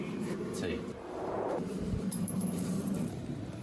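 Mugs and a teaspoon clinking and knocking on a kitchen worktop while tea is made. A click comes right at the start and a sharp clink a little past the middle.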